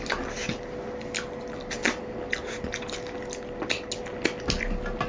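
Close-up wet eating sounds of rice and fish curry eaten by hand: fingers squishing and mixing the food, with mouth smacks and finger licking, heard as a string of short wet clicks.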